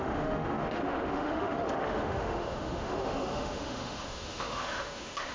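Butter and olive oil sizzling in a pool on a hot Blackstone flat-top griddle while a metal spatula pushes the melting stick of butter around. There are a few sharp clicks, and the sizzle slowly grows quieter.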